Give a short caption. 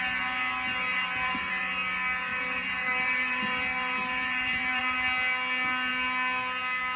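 Simplex 2901-9838 fire alarm horns sounding steadily together in a building-wide alarm test.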